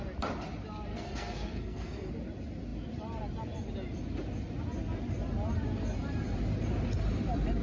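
Voices talking in the background over a low rumble that grows louder in the second half, with a few sharp knocks.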